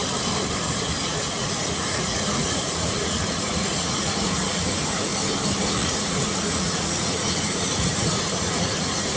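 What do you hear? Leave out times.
SK-5 Niva combine harvester running steadily while harvesting damp barley, engine, threshing gear and straw chopper all working under load.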